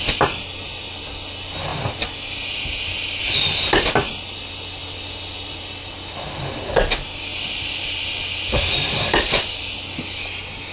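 Sharp knocks and clacks, several in quick pairs, from a homemade PVC pneumatic cylinder being handled, its half-inch bolt ram sliding in and out through neoprene-and-washer seals that are dry and starting to come out with the shaft, over a steady hiss.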